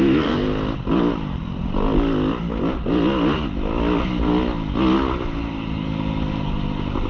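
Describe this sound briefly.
Yamaha dirt bike engine revving up and down again and again as it is ridden hard, with scattered knocks and clatter from the bike.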